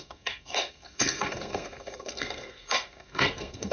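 Clear plastic discbound planner discs clicking as they are pressed onto the punched edge of a planner cover and pages: a handful of separate light clicks and taps.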